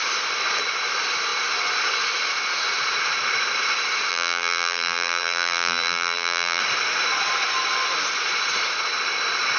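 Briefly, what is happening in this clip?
Retort crate loading machine running, with its conveyors moving glass jars: a steady hiss-like machine noise with several steady high whining tones.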